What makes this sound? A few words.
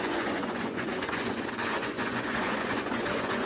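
firecrackers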